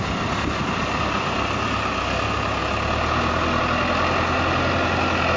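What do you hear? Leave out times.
A farm tractor's diesel engine working as it hauls a fishing boat up the beach, its low hum stepping up and down, over the wash of breaking surf.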